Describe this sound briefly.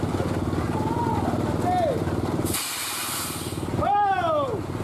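Hino box truck's diesel engine running with a fast, even low pulse as it pulls slowly round a steep hairpin climb.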